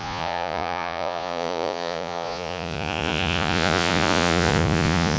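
Jet engine noise of a Dassault Rafale M fighter's twin M88 turbofans on carrier landing approach, swelling steadily as the jet comes in low and passes close by, loudest near the end before cutting off abruptly.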